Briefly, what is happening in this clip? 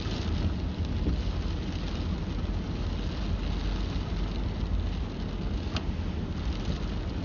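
Steady road noise inside a car driving on a wet highway in rain: a low rumble of tyres on wet pavement under the hiss of rain and spray, with a few faint ticks.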